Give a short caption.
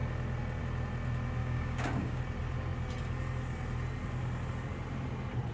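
JCB telehandler's diesel engine running as it lifts and carries a truck engine and transmission.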